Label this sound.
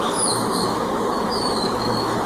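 bird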